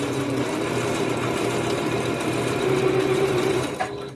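Electric sewing machine running steadily, stitching a seam through pieced quilt fabric, then stopping abruptly about four seconds in.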